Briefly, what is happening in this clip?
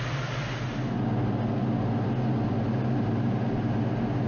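Jet aircraft in flight: a steady drone of engine and rushing air with a strong low hum.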